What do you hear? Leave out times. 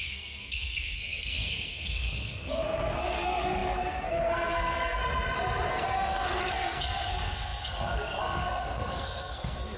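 A basketball bouncing on a wooden sports-hall floor in a run of repeated thuds, with voices calling out and ringing through the large hall.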